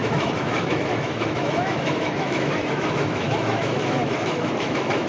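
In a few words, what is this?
roller coaster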